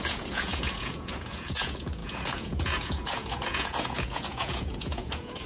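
Foil Yu-Gi-Oh booster pack crinkling and crackling in the hands as it is torn open, in a dense run of sharp crackles.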